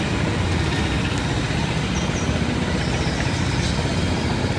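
Steady low outdoor rumble, with a couple of faint short high chirps about halfway through.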